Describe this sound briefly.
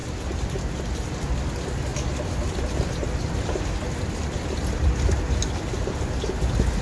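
Steady outdoor ambient noise on an open microphone: a fluctuating low rumble with an even hiss, broken by a few faint ticks and rustles of paper being handled.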